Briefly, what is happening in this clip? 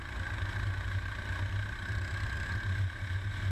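Four-stroke racing kart engine running hard at speed, heard from on board; steady throughout with only small rises and falls.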